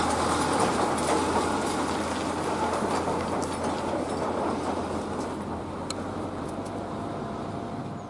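Tractor engine running steadily as it tows a loaded pipe trailer over the level crossing, with a few sharp clicks. The sound eases off gradually as the tractor moves away.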